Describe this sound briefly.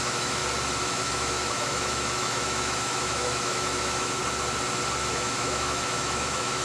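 Tsugami B018B-III Swiss-type CNC lathe running under power.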